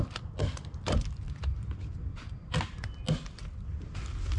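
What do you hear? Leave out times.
Hatchet chopping branch stubs off a downed pine pole.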